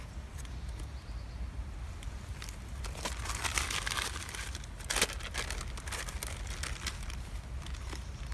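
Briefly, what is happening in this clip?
Scattered clinks and knocks of metal camping cookware and a cup being handled while coffee is made.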